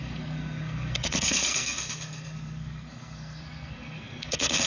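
Airsoft pistol fired at homemade popper targets: two quick strings of sharp cracks and clatter, about three seconds apart.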